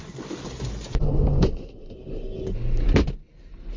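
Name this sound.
car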